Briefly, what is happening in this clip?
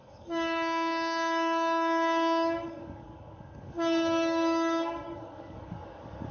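An Indian Railways WAP4 electric locomotive's horn sounds a series of blasts as the express approaches at nearly 100 km/h: two short ones.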